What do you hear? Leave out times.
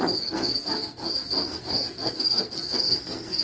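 Crickets chirping, a steady high trill, with a lower rhythmic pulsing underneath for much of the time.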